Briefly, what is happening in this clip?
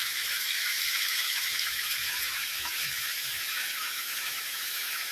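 Fern tops sizzling in hot oil in a small pan on a portable butane stove: a steady hiss that slowly grows quieter.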